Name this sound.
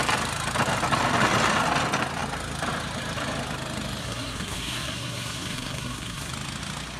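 tractor engine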